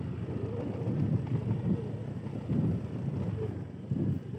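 Vehicle engine running steadily while travelling along a rough road.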